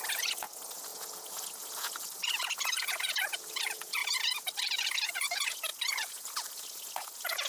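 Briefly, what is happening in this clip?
A chorus of frogs calling, rapid trilling calls that swell and fade in waves.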